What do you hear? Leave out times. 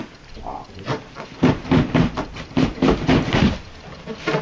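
Hands working the lid off a large cardboard box.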